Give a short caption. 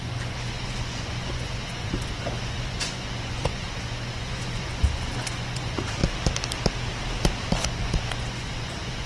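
Stylus tapping on a tablet screen: a few separate taps.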